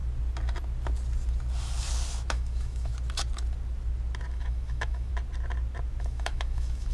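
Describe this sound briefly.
Small, sharp metal clicks and ticks of a pentalobe screwdriver working the tiny screws out of a MacBook Air A1466's aluminium bottom case.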